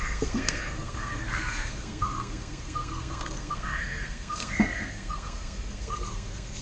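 Birds calling over and over in short harsh calls, with a few soft knocks as watermelon pieces are pushed into a plastic juicer jar.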